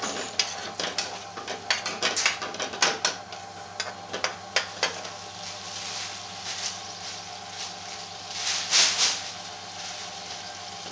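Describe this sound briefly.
Curry sauce sizzling and bubbling in a metal frying pan on a gas hob, with a metal spoon clinking and scraping against the pan as it is stirred.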